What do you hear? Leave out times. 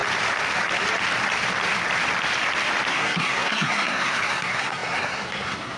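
Audience applauding in a large hall.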